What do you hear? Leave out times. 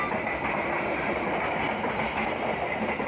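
Passenger train passing close by, its coach wheels clattering over the rail joints with many sharp clacks.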